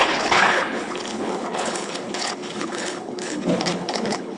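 A single sharp pop of a pitched baseball smacking into a catcher's mitt just after the start, followed by low background noise.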